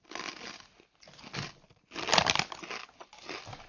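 Snack packet crinkling and crunching close to the microphone, loudest a little after two seconds in.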